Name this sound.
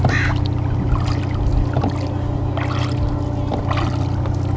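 rowboat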